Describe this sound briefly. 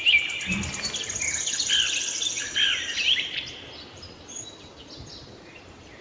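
Birds singing.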